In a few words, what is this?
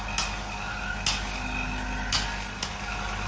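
vacuum pump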